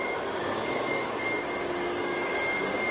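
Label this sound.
vacuum cleaner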